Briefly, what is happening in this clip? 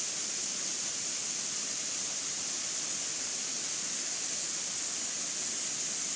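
Waterfall: water pouring over a stone weir and falling into a rock gorge pool, a loud, steady rushing hiss.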